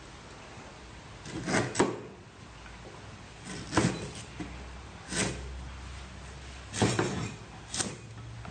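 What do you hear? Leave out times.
A large kitchen knife chopping lemongrass stalks on a wooden cutting board.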